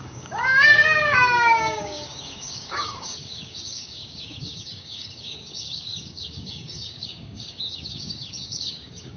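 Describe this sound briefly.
Cats yowling at each other in a standoff.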